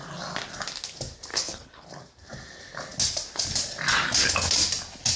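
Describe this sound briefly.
A British bulldog puppy and an older dog play-fighting.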